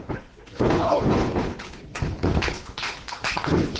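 A body slammed down onto the wrestling ring mat about a second in, a heavy thud, then shouting voices and a few smaller knocks on the canvas.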